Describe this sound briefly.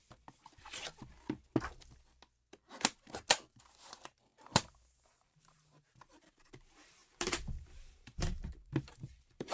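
Sealed boxes of trading cards being unwrapped and handled: plastic wrapping tearing and crinkling, with many sharp clicks and knocks as boxes and lids are picked up and set down.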